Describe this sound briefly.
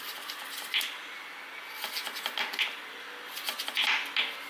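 Chef's knife cutting raw sweet potato into sticks on a wooden cutting board.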